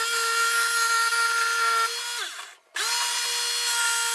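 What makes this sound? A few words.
electric planer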